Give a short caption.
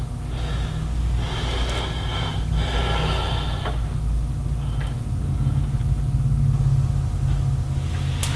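A mechanic breathing hard as he works on a truck's starter wiring, over a steady low hum.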